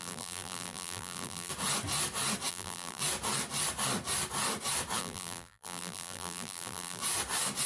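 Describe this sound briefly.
Crosscut hand saw cutting through wood in a fast, even rhythm of back-and-forth strokes.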